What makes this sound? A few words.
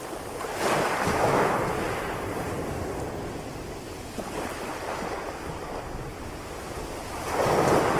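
sea waves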